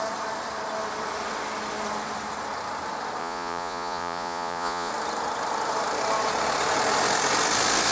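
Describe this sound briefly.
Electric passenger train passing over a level crossing.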